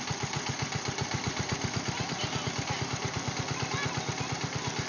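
Small engine running steadily with a fast, even chug of about nine beats a second.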